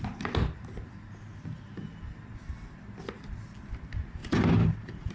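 Cardboard product box being opened by hand: a few light taps and clicks of fingers on the box at first, then two louder short scrapes near the end as the lid is worked loose and slid off.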